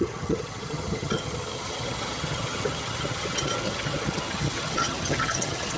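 Lager being poured from a can into a tilted glass: a faint, steady pour with a few light clicks.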